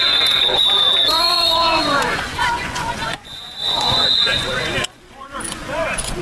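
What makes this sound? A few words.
whistle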